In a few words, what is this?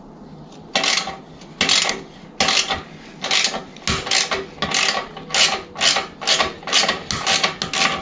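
ratchet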